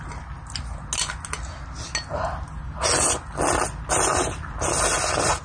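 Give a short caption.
A person eating ramen: metal chopsticks click and scrape irregularly against the bowl. Several longer noisy bursts of slurping and chewing come in between.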